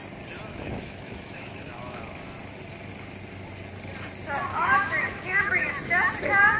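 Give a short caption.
Indistinct voices in several short bursts, with no words that can be made out.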